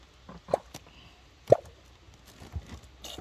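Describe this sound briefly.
Catfish clonk (vábnička) struck into the water, making about half a dozen sharp plops at uneven intervals, used to call wels catfish to the bait.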